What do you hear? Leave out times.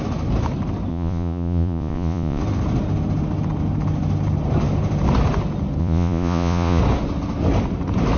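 A city bus's diesel engine and turbocharger whine, heard from inside the passenger saloon as the bus drives along. Occasional knocks and rattles come through over the steady engine sound.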